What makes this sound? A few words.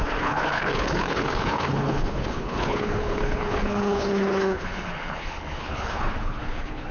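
race car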